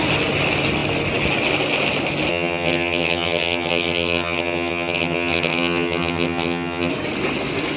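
Steady outdoor ambience: an even, high-pitched hiss or drone over a faint low hum, with no distinct events.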